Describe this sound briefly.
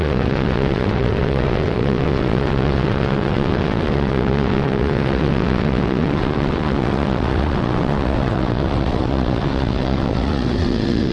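Kawasaki ZXR750 racing motorcycle's inline-four engine held at high, nearly steady revs under heavy wind rush at speed.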